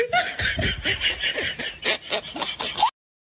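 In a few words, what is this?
laughter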